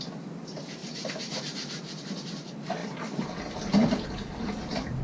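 Washing up at a galley sink: rapid back-and-forth scrubbing of dishes, with water and a few light clinks of crockery.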